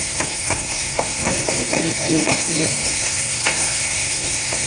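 Tomato, onion and chili sautéing in a stone-coated frying pan with a steady sizzle, while a wooden spoon stirs and knocks against the pan in about ten irregular taps.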